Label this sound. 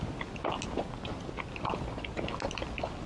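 footsteps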